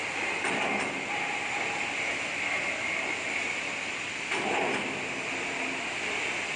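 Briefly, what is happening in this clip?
Steel coil sliding onto the steel mandrel of a hydraulic decoiler, over a steady hiss.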